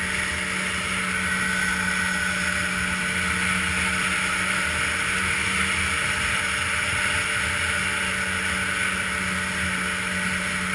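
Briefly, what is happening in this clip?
Ski-Doo touring snowmobile's engine running at a steady cruise along a packed trail, heard from the rider's seat: an even drone that holds its pitch, over the hiss of the track and snow.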